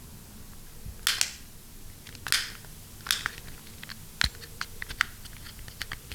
Sound effects > Other mechanisms, engines, machines
Lighter button being clicked
One of them barbecue lighters